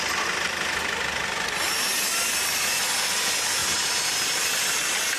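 Car engine idling steadily just after being started. A steady high hiss joins about two seconds in.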